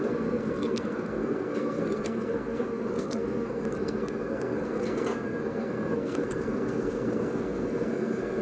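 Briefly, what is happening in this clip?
A steady machine hum made of several held tones, running evenly, with a few small clicks and taps scattered over it.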